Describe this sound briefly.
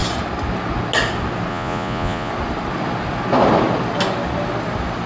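Tableware clinking as food is served onto plates.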